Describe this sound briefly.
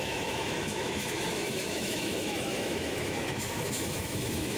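GM G22CU diesel-electric locomotive, with its two-stroke EMD 12-cylinder engine, passing close while hauling a passenger train.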